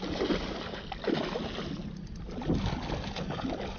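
Hooked snook splashing and thrashing at the water surface on the end of the line during the fight, in several short bursts.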